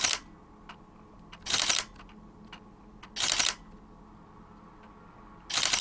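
Single-lens reflex camera shutter firing four times, about two seconds apart, each release a quick double click, with a few faint ticks in between.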